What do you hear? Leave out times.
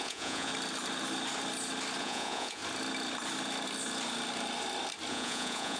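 Automatic PVC pipe drilling machine running: the drill bit cuts through the plastic pipe wall in a steady grinding run.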